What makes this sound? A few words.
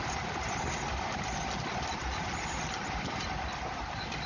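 jeep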